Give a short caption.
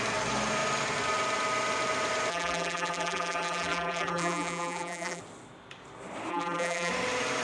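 CNC lathe running: a few sharp clicks and knocks.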